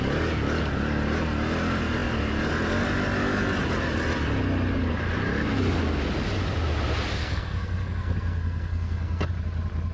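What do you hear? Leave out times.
Can-Am Renegade XMR 1000 ATV's V-twin engine running under load while riding, its pitch rising and falling repeatedly as the throttle is worked, over a steady low rumble.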